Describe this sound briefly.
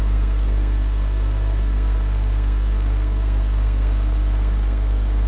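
Steady low electrical mains hum with a stack of evenly spaced overtones, unchanging in pitch and loudness: the background hum of the recording chain, here heard with nothing else over it.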